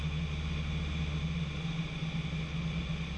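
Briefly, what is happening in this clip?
Piston engine and propeller of a light training aircraft droning steadily, heard from inside the cockpit.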